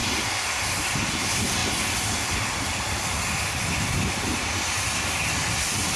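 Steady hiss of a steam locomotive standing at rest, with wind gusting on the microphone.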